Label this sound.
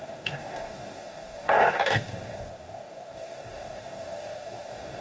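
fly-tying vise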